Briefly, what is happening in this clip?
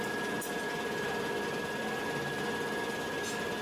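Steady hum and whine of forge-shop machinery.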